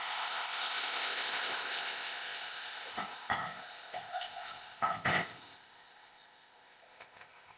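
Water poured into a hot pressure cooker of ghee-roasted moong dal, hissing loudly as it hits the hot pan and dying away over several seconds. A few sharp metal clinks of a spoon against the pot come through the fading sizzle.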